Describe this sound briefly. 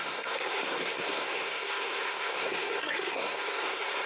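Shower spray running steadily.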